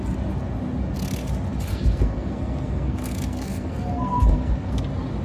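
Cauliflower florets being broken apart by hand, giving a few soft crackling snaps over a low steady hum. A brief two-note whistle sounds a little after four seconds in, with a low thump just after it.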